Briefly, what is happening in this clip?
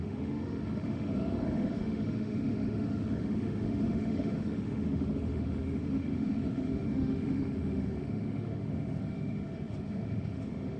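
Heard from inside a 2007 MCI D4500CL coach.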